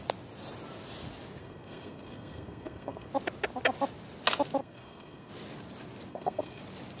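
Hens clucking in short runs of quick, low clucks while dust bathing, with scratchy rustles of dirt and feathers between them. The clucking comes in a cluster near the middle and twice more later, and a sharp rustle about halfway through is the loudest sound.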